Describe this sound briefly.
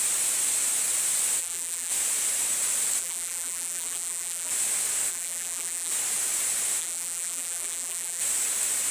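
Flood water rushing across the ground in heavy rain: a loud, steady, unbroken hiss of moving water.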